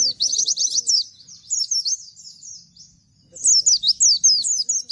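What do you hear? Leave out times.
A white-eye of the 'Bustomi' pleci type singing in long, rapid runs of high, downward-sliding notes. This is the fast, continuous 'nembak' delivery.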